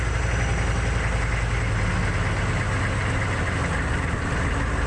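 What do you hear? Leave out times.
6.5-litre turbo-diesel V8 of a 1999 GMC 3500 pickup running while the truck drives, heard from beneath the chassis together with tyre, road and driveline noise.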